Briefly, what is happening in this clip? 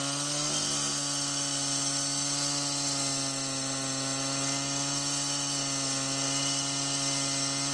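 Two-stroke petrol cut-off saw cutting through a prestressed spun-concrete pile. The engine runs at a steady high pitch.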